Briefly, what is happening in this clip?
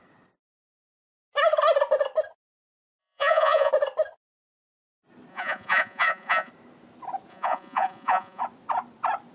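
Male turkey (tom) gobbling repeatedly while displaying.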